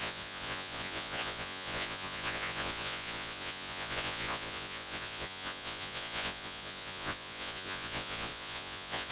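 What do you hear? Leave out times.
Steady high hiss with faint scattered clicks.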